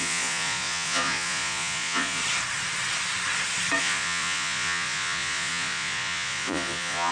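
Chicken pieces with onions and masala sizzling in a nonstick pan as a spatula stirs them, with a few sharp taps and scrapes of the spatula against the pan.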